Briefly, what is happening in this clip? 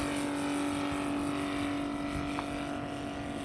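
Saito 60cc three-cylinder four-stroke radial petrol engine of a 1/5-scale RC Westland Lysander, opened up for the takeoff.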